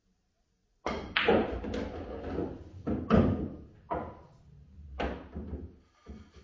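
Pool shot: a sharp cue-tip strike on the cue ball about a second in, then the clack of the cue ball on the object ball as it is potted, and a string of knocks as balls hit the cushions and drop into the pocket, over a low rumble of balls rolling on the table.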